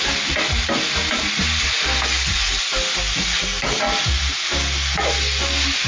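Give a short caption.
Sliced portobello mushrooms, red bell pepper and onion sizzling in grapeseed oil in a skillet while a wooden spatula stirs them. The spatula scrapes and knocks against the pan throughout, with a few sharper taps standing out.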